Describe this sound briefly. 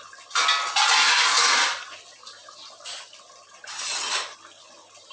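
A metal spoon scraping and clattering against a clay cooking pot of curry in three short bursts.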